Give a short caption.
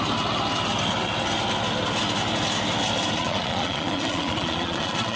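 Mahindra Jivo 305 DI mini tractor's diesel engine running steadily under load while it drives a ratoon manager, the implement cutting through sugarcane stubble and churning soil between the rows.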